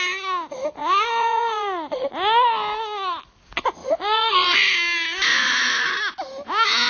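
Infant crying hard: a string of long wails, each rising and then falling in pitch, broken by quick catches of breath between them.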